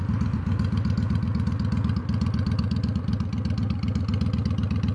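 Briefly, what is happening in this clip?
2005 Honda Shadow Aero 750's V-twin engine running through a Cobra aftermarket exhaust, idling steadily.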